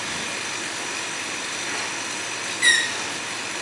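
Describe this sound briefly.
Desktop mosaic-tile assembly robot running with a steady mechanical hum as it picks and places tiles, broken by three short sharp sounds.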